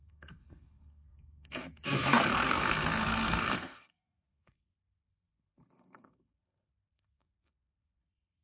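Milwaukee cordless impact driver driving a 5/16 by 2 inch lag screw into a wooden post through a steel bracket. It gives a brief spurt, then runs loudly for about two seconds and stops suddenly as the screw seats.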